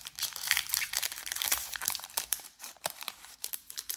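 Foil trading-card pack wrapper crinkling and tearing as it is pulled open by hand: a dense run of sharp crackles.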